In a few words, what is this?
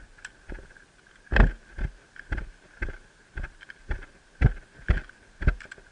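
shotgun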